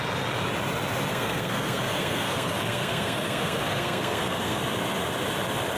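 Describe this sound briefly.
Clayton & Lambert Model 238 pressurised gasoline blowtorch burning with a steady hiss.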